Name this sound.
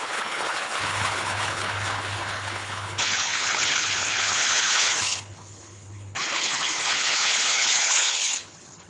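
water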